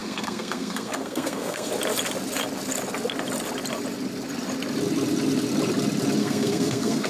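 Long-tail boat's two-stroke engine running slowly while a net is paid out, with scattered light clicks over the steady drone. The engine grows a little louder about four and a half seconds in.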